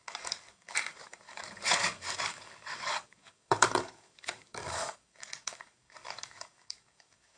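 Small clear plastic bag crinkling and rustling in the hands, in short irregular crackles.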